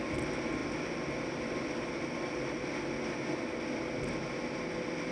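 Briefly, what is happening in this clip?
Toyota race truck driving at speed: a steady drone of engine, tyre and wind noise picked up by a vehicle-mounted action camera, with a faint hum that barely changes pitch.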